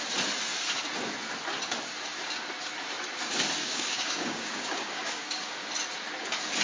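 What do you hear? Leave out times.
Automated lighter assembly and testing machinery running steadily with a mechanical clatter.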